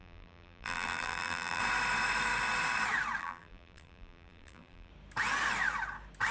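Food processor motor pulsed three times while mincing a raw chicken and spice mixture: one run of about two and a half seconds, then two short bursts about a second each. Each run winds down with a falling whine as it stops, and a couple of light clicks come between runs.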